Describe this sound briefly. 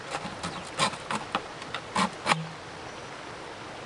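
Hand saw cutting through bamboo in quick back-and-forth strokes.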